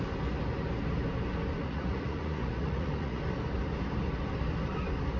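Steady room tone: an even low rumble with a fainter hiss above it and no distinct events.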